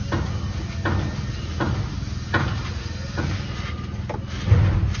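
Ratchet wrench clicking with each back-stroke, about one stroke every three-quarters of a second, as the mounting bolts of a transfer-case center differential lock actuator are run in. A dull thump about four and a half seconds in.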